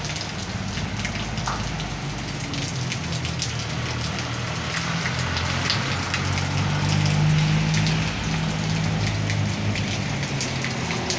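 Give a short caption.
Steady rain falling on a wet paved street.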